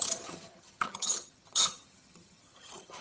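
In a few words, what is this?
drill press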